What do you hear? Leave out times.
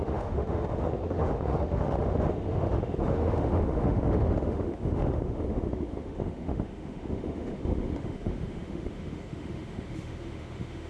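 Sport motorcycle being ridden on the road.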